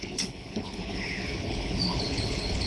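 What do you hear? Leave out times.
A perforated steel ladle stirring in a metal kadai, clinking and scraping irregularly against the pan, over a steady sizzle of chana dal, urad dal and cumin frying in hot oil.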